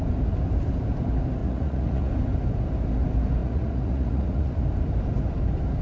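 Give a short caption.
Steady road and engine noise inside the cabin of a car cruising down a highway, a low, even rumble.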